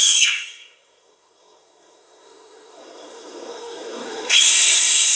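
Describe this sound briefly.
Pneumatic cutoff tool whining at high pitch.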